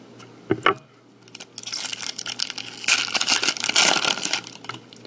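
A single sharp knock about half a second in, then a foil trading-card pack wrapper crinkling and tearing open for about three seconds.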